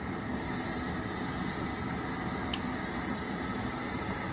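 Propane burner of a LOCO 90-quart seafood boiler running steadily under the pot, a continuous roar with the boil going. A short click about halfway through.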